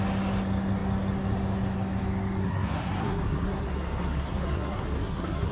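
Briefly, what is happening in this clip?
Heavy diesel fire truck engine idling with a steady, even low hum.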